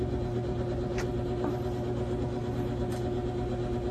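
A small motor running with a steady hum, broken by a couple of faint clicks about one and three seconds in.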